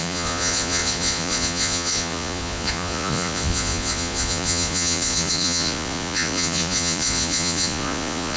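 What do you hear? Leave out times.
Razor blade scraping along a RockShox Pike fork stanchion, shaving the raised burrs off scratches so they sit flush with the tube.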